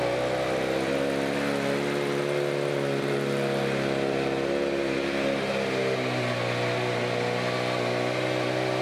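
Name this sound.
motorcycle engine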